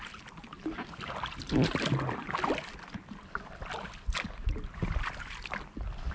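Kayak paddle strokes on calm water: the blades dip and pull through the water with irregular splashes and drips running off the paddle, and a louder splash about one and a half seconds in.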